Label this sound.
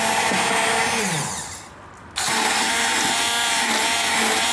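immersion blender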